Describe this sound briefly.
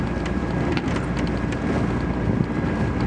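Sailboat's rebuilt inboard diesel engine running steadily under way, with noise from the camera tripod vibrating against the boat.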